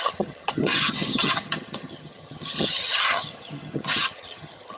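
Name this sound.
trowel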